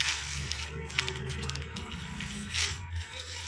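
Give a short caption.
Clear plastic bag and bubble wrap crinkling and rustling as they are handled.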